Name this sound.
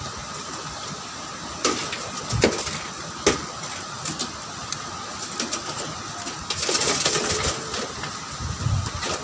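ambience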